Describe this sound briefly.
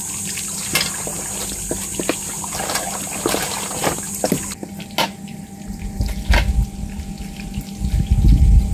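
Water from a garden hose pouring and splashing over raw lamb shanks in a perforated metal tray while hands rub and rinse the meat.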